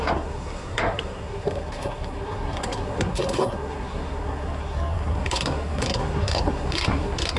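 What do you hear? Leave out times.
Ratchet chain binder being worked to tighten a tie-down chain on the load.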